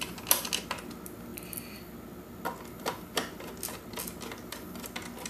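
Irregular light clicks and taps of small metal screws being picked up and set into a robot vacuum's circuit board and plastic chassis.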